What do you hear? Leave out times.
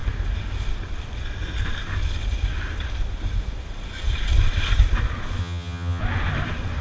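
Touring skis hissing and scraping over wind-packed snow on a downhill run, in uneven swishes that swell with each turn. A steady low rumble of wind on the microphone runs underneath.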